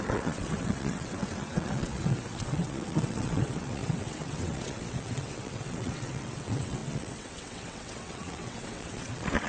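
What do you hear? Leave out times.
Steady rain falling on wet ground, with rolling thunder.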